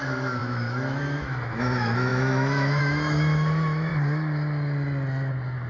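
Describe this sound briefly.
Lada 2107's four-cylinder engine revving up and down again and again as the car slides through turns on concrete, with its tyres squealing.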